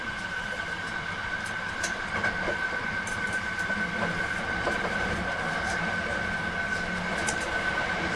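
Hankyu 9300 series electric train running at speed, heard from inside the car: a steady rumble of wheels on rail with a steady high tone over it and a few sharp clicks now and then.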